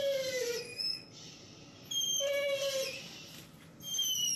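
Dog whining in high, dolphin-like squeals: three drawn-out whines, each about a second long and dipping in pitch at the end, a dog eager to play with another dog.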